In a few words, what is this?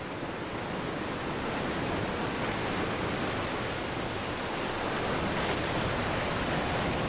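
rushing noise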